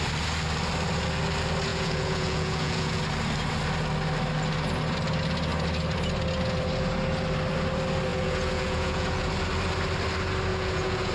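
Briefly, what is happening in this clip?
Heavy equipment engine running steadily.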